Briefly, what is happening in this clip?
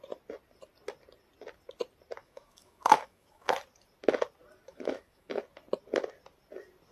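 A person biting and chewing a brittle white food close to the microphone: sharp, irregular crunches, often several in quick succession, with short pauses between bites.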